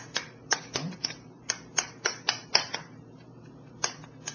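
A plastic rice paddle knocking against the side of a ceramic bowl while sushi rice is stirred and turned over: about a dozen sharp, irregular clicks in the first three seconds, then a pause and two more near the end.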